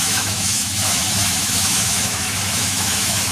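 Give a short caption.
Tap water running steadily into a kitchen sink while raw chicken liver is washed by hand.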